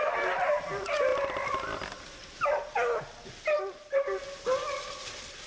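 A pack of beagles baying while running a rabbit, several hounds' voices overlapping in long drawn-out bawls, then breaking into separate short falling yelps in the second half.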